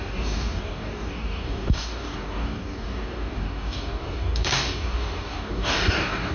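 A single sharp thump about one and a half seconds in, then two brief rustles later on.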